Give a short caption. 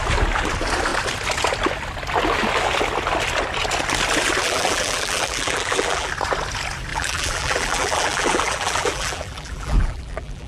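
Water splashing and pouring out of a mesh keepnet full of fish as it is hauled up out of the river. It comes in two spells.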